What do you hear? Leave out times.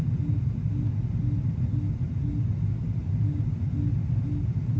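Steady low rumble of an airliner cabin in flight, engine and airflow noise heard from inside.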